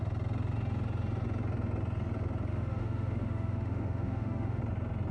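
A vehicle engine idling steadily, a low, even throb with a rapid regular pulse.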